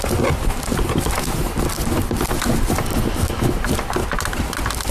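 Irregular clicks and light knocks from a screwdriver working at the plastic dashboard trim of a BMW as its screws are taken out.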